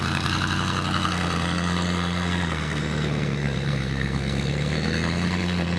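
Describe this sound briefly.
Car engine running at low revs, its pitch rising and falling.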